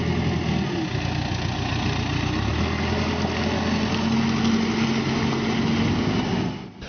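Diesel engine of a Terex backhoe loader running steadily as the machine drives past on a dirt track. The sound cuts off suddenly near the end.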